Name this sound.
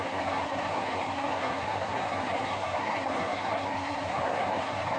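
washing machine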